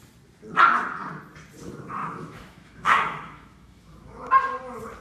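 Puppies barking: four short, sharp barks spaced about a second apart.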